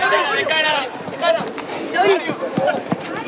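Voices calling out on a football pitch during play: several short shouts, fainter than the match commentary.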